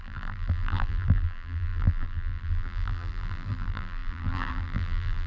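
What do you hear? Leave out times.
Wind buffeting a GoPro's microphone while riding downhill on snow, under the repeated hiss and scrape of edges sliding over the snow. A few sharp knocks come from bumps.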